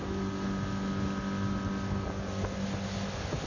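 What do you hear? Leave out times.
Mercury outboard motor running at full throttle with the boat up on plane: a steady engine drone, with wind noise on the microphone.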